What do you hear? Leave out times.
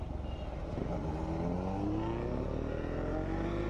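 Bajaj Dominar 400's single-cylinder engine heard from the rider's seat at road speed, its pitch climbing and falling several times as the rider accelerates and shifts.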